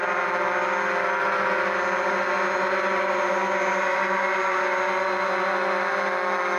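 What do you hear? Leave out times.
DJI Mavic Pro quadcopter hovering close overhead, its four propellers and motors giving a steady, many-toned whine.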